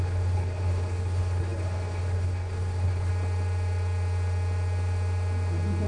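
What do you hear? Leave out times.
Loud, steady low electrical hum, even in level throughout, with a few faint higher steady tones above it.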